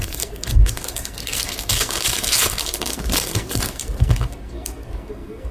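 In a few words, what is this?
foil wrapper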